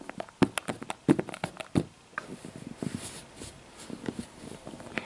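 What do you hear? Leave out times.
Small plastic toy figures handled by hand, making irregular clicks and taps against each other and the surface.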